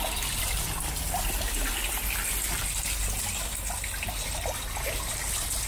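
Shallow brook trickling over a sandstone bed, with a few small splashes of someone wading upstream through the water.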